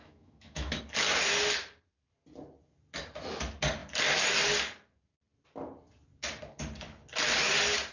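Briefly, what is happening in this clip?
Cordless driver spinning socket-head cap screws out of a bolt-together torque converter's cover.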